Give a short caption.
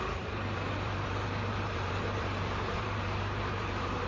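Diesel engine of an XD926G wheel loader running steadily under load as it lifts and carries a stack of lumber on its forks.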